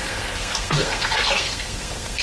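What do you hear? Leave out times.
Water splashing and dripping in a barrel as a drink is scooped out of it: a few small splashes.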